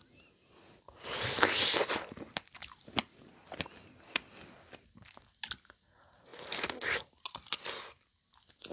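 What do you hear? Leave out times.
Close-miked bites and wet chewing of fresh strawberries, with sharp mouth clicks between several louder stretches of chewing.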